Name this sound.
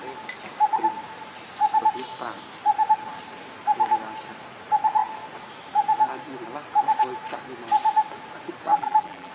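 bird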